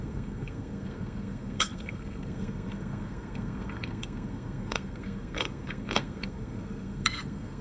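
Eating from a ceramic bowl: a metal spoon and chopsticks clink sharply against the bowl about five times, the sharpest about one and a half seconds in, with soft chewing between. A steady low hum runs underneath.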